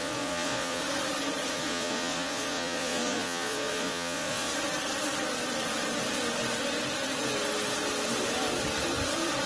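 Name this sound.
bees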